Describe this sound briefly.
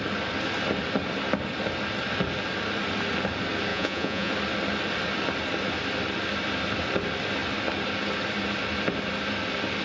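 Soundtrack of a 1930s Czech short film starting up over its opening titles.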